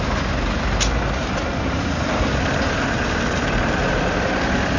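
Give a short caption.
Diesel engines of a hydraulic excavator and a dump truck running steadily as the truck is loaded with sand.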